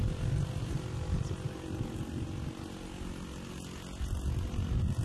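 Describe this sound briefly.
Steady distant motor drone with uneven low rumbling over it that swells and fades.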